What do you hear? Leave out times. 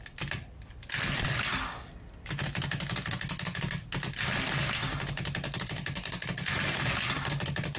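Olympia mechanical adding machine running through its print cycles.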